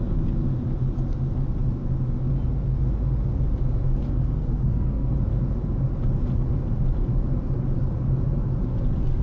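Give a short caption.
A car driving along a road.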